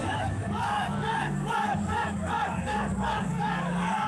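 A volleyball team huddled and chanting in unison: a quick run of shouted group calls, about three a second, as in a team cheer before play.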